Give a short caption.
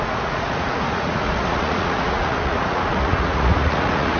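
Wind rushing through the trees in a steady, rising gust.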